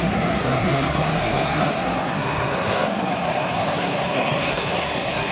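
Mercedes-Benz Citaro articulated city bus moving slowly past at close range, its engine running with a steady low note.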